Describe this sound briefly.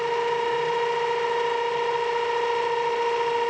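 Metal lathe spindle running at a steady speed with a steady two-tone whine while a centre drill is fed into a spinning brass flywheel blank.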